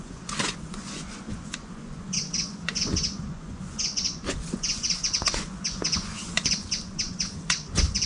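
A steel spade digging into garden soil, with scattered scrapes and thuds and one heavier thud near the end. From about two seconds in, a small bird chirps over and over in quick runs of short notes. A steady low hum runs underneath.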